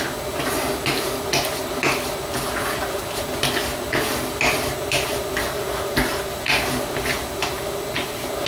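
Hands patting aftershave onto a freshly shaved face and neck: about fifteen faint, light slaps, irregularly spaced.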